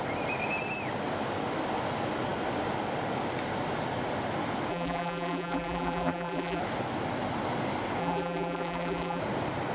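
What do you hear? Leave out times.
Ocean surf breaking on a beach: a steady, loud rushing wash of waves with no pause.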